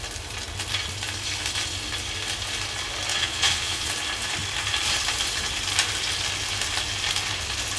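Marinated meatballs on skewers sizzling steadily on a hot, margarine-greased non-stick grill pan over a low flame, with scattered small crackles.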